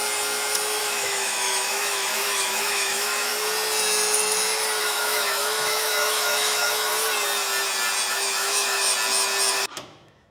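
Angle grinder running against the steel radiator bracket, grinding the paint off it to bare metal for welding: a steady, loud grinding with a constant whine, which cuts off suddenly near the end.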